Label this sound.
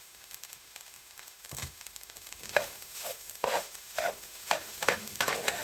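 spatula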